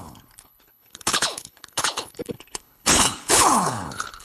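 Impact driver hammering in about four short bursts, loosening bolts. After the first and last bursts there is a falling whine as the motor spins down once the trigger is let go.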